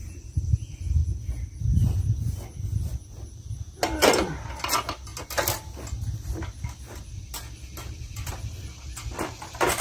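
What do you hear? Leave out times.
Aluminium extension ladder being handled and set up.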